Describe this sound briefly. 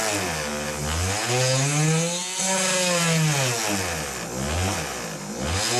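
Dremel rotary tool in a drill-press stand running at a low speed setting, drilling a pilot hole through a nylon engine mount. After a steady hum.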